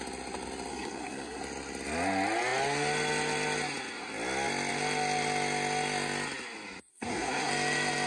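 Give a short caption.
Echo 22cc two-stroke brush cutter engine idling.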